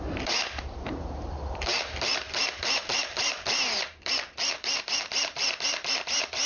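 Cordless drill with a small bit drilling a little hole through a rubber cable grommet. The motor is pulsed on the trigger: one brief whirr about half a second in, then about twenty quick bursts, three to four a second, each winding up and down in pitch.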